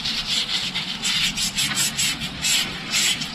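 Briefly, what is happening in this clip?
Very fine wet-and-dry abrasive paper wetted with paraffin rubbed by hand over a metal suspension pin: a continuous rasping hiss made of many short back-and-forth strokes.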